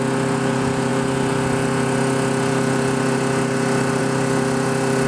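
Steady machine hum with several constant tones over a light hiss, from equipment running on an airfield flight line.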